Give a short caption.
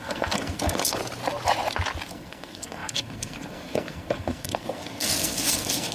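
Serving utensils clicking and tapping against a paper plate and grill pan as hot dogs are dished up, a series of light, irregular clicks and knocks.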